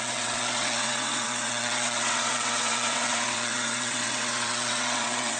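Black+Decker electric string trimmer's motor running with a steady whine, a little louder around the middle.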